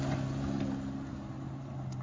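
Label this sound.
engine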